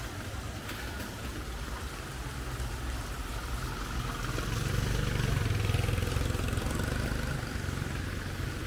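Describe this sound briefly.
Motor vehicle traffic passing close by on a street.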